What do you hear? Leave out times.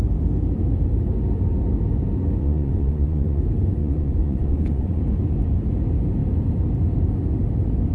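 Steady low rumble of an Airbus A320's engines and airflow, heard from inside the passenger cabin.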